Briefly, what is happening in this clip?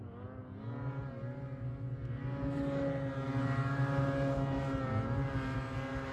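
Lynx snowmobile engine with a 146-inch track, revved up and down over and over as it works through deep powder, the pitch dropping and climbing with each burst of throttle.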